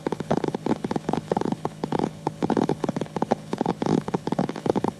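Kvant-15 laser welding installation doing seam welding: a fast, irregular crackle of sharp clicks, several a second, as the welding pulses fire. It cuts off suddenly near the end.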